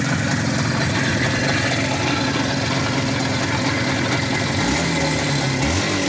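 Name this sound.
motorcycle engine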